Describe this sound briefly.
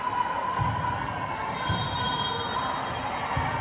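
Indoor volleyball being played: a ball thudding off hands and the court floor several times, with thin high squeaks over a murmur of voices.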